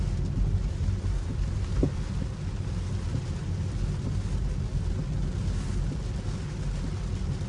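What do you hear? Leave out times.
Cabin noise of a battery-electric Hyundai Ioniq 5 driving on a wet road in heavy rain: a steady low rumble of tyres on the wet surface, with a fainter hiss of rain and spray.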